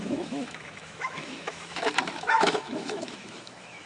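A dog making short calls as it bites and tugs at the front of a padded bite suit, with a few sharp knocks about two seconds in.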